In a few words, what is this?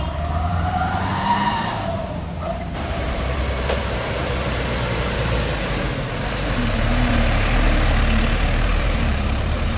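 truck engine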